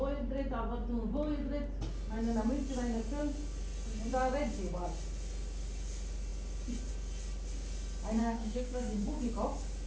berlin, jahnstraße: fusspflegepraxis - the city, the country & me: pedicure salon
pedicurist talking with her client
the city, the country & me: march 31, 2011